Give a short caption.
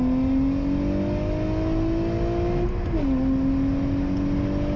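Acura TL's V6 at full-throttle acceleration, heard from inside the cabin, its exhaust loud and open from a busted flex pipe, much like a muffler and resonator delete. The revs sag briefly.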